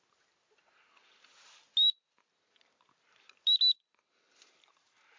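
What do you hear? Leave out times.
Dog whistle blown in short, shrill blasts to signal a hunting dog out on a water retrieve.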